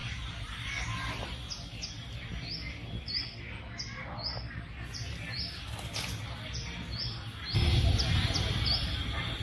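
A bird chirping, short high chirps repeated about twice a second, over a steady outdoor background. A louder low rumble comes in about eight seconds in.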